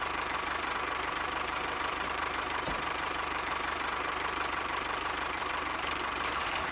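Model tractor's small drive motor running steadily as it pulls its trolley, with a steady whine over a dense, fast low rattle.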